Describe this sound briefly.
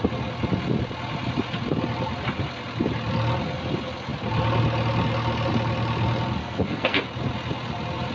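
JCB 3DX backhoe loader's diesel engine running, its note swelling louder several times as the hydraulics work the digging arm under load.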